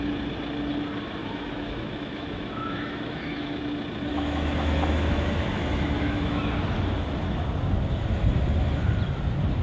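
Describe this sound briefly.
Street traffic: vehicle engines running.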